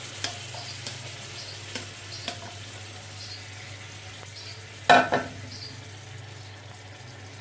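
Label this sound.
frying food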